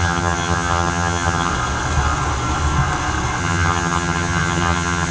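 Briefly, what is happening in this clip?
KitchenAid Classic Plus stand mixer running steadily, its motor humming with a steady whine as the beater cuts cold butter into flour to a crumble for pie pastry.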